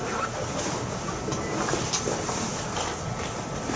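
Steady background room noise, a low rumble under an even hiss, with a few faint clicks.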